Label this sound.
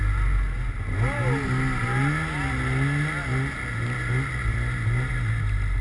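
snowmobile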